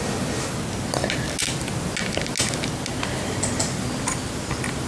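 Several light, sharp clicks of small plastic 1x2 Lego tiles being handled and set down on a Lego baseplate, scattered irregularly, the loudest about one and a half and two and a half seconds in.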